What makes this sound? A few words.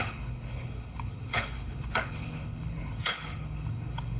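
kitchen utensils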